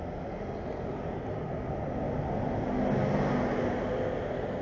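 City street traffic: a motor vehicle passes close by, its engine and tyre noise swelling to a peak about three seconds in and then easing off over a steady traffic hum.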